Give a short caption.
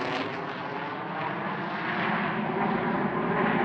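Eurofighter Typhoon's twin EJ200 jet engines, loud as the fighter passes overhead on a low approach.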